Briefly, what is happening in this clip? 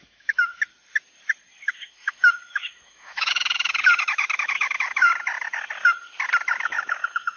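Red-legged crake ('chim mắt đỏ') calling.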